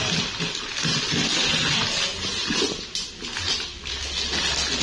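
Disposable plastic gloves crinkling and rustling as hands pull the flesh from a cut-open jackfruit, with irregular soft crackles and small clicks.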